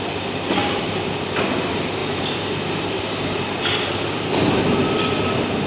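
Welding turning rolls running with no load: electric motors driving polyurethane wheels through worm gear reducers, a steady mechanical noise with a few knocks.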